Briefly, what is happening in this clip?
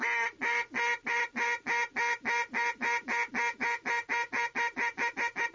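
Phone ringtone.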